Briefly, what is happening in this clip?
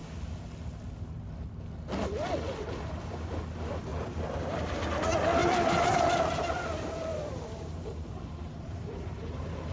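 Pro Boat Blackjack 42 brushless RC racing catamaran speeding across open water.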